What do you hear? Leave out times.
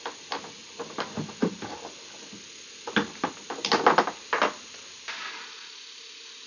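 Small plastic and metal parts and hand tools handled on a ribbed plastic truck-bed liner: scattered clicks and knocks in clusters.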